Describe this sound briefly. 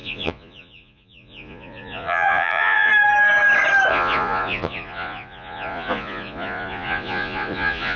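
Chickens in a poultry shed.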